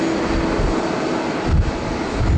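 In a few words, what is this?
jet airliner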